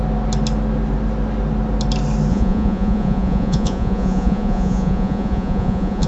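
Computer mouse clicks: four quick pairs of sharp clicks, each a button press and release, spaced a second or two apart, over a steady low electrical hum.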